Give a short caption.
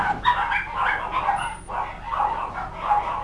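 Animal calls: a long, dense run of short, rapid cries and yips.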